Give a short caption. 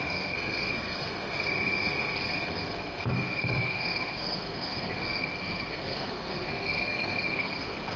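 Recorded cricket chirping played through the lamp's built-in nature-sound speaker.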